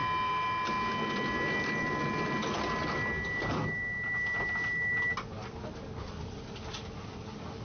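Metro train door-closing warning: a steady high two-pitch tone sounds, the sliding doors shut with a loud knock nearly four seconds in, and the tone stops about a second and a half later.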